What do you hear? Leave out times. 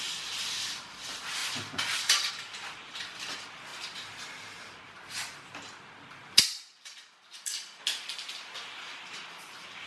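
Clicks and knocks of a cheap lightweight tripod being handled and adjusted on a table, over a steady hiss.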